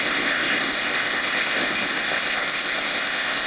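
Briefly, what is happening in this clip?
Anar (flower pot) firework fountain hissing as it sprays sparks, one of a stack of six anars glued one atop another. The hiss builds steadily.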